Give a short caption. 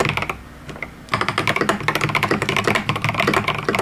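Fast, continuous typing on a Rama Works Kara 60% mechanical keyboard with Alpaca V2 linear switches, SA-profile keycaps and a polycarbonate plate, a creamy-sounding keyboard.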